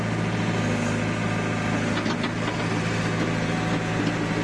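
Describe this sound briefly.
Caterpillar E70B hydraulic excavator's diesel engine running steadily.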